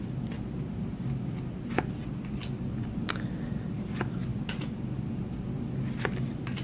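Stack of Topps trading cards being flipped through by hand: faint, scattered soft clicks, about one or two a second, as card stock slides and taps against the stack, over a low steady room hum.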